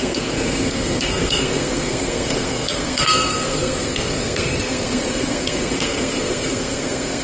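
Light, irregular taps and clinks of steel on a blacksmith's anvil, about a dozen, each with a short high metallic ring, as the hot mild-steel spiral and hammer touch the anvil face; the loudest clink comes a little before halfway.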